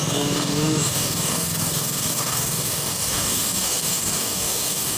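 Large sawmill log saw (aara machine) and its drive running: a loud, dense, steady rattling noise. A thin high whine joins about half a second in.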